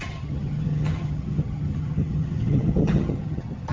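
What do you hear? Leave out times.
Petrol dispenser filling a car's tank, with a low running hum and about eight sharp clicks at irregular intervals.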